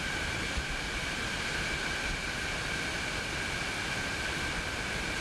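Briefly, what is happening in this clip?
Steady rush of wind and surf, with a constant high two-tone whine running over it.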